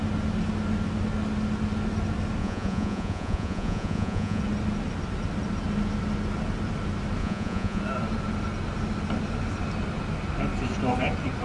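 A steady low hum over background noise, with faint men's voices near the end.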